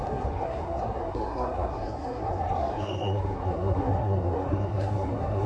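Glasgow Subway train running through the tunnel, heard from inside the car: a steady, loud rumble of wheels on rail, with a few brief high squeals about one and a half to three seconds in.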